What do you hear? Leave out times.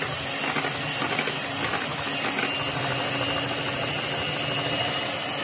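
Electric hand mixer running steadily, its beaters whisking flour into wet cake batter in a glass bowl.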